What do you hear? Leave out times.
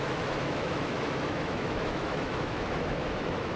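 SpaceX Super Heavy booster's 33 Raptor engines firing in a static fire test, heard from a distance as a steady, deep rushing rumble.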